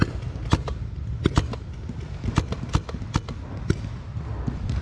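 Paintball markers firing: a scatter of sharp, irregular pops, about ten in the span, some close together in pairs.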